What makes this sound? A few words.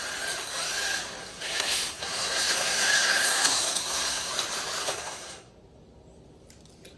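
RC car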